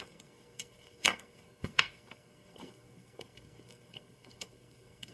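A scatter of small clicks and knocks as a USB mouse cable is handled and its plug pushed into the Beaglebone Black's USB host port, with two louder clicks about one and one and a half seconds in.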